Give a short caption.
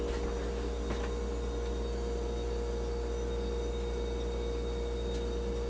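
Steady mechanical hum with one clear pitch and a low rumble beneath it, with a few faint clicks.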